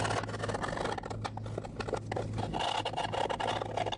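Thin metal scraping tool scraping built-up corrosion off the inside of a valve cover around a bolt boss and the gasket groove, in short, irregular scrapes.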